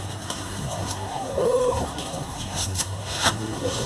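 Light clicks of food and utensils being set onto plates. Faint, drawn-out calls sound twice in the background, once in the middle and once near the end, over a low steady hum.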